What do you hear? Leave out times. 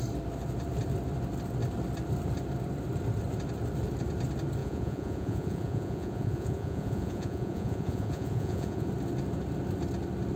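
Car driving on the road: steady engine and tyre noise, the engine's tone rising slowly as the car gathers speed.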